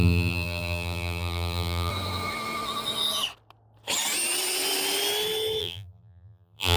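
DeWalt cordless drill boring into wood with an auger bit: the motor whines steadily, stops twice briefly and picks up speed again each time it restarts. Near the end its pitch drops as the bit bites into the wood.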